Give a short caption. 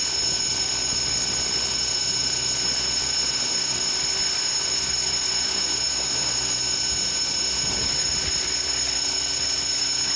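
Align T-Rex 600 ESP RC helicopter heard from a camera on its own frame: the motor and rotor whine steadily while it flies low.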